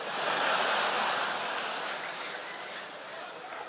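Large theatre audience laughing and applauding, swelling over the first second and then slowly dying away.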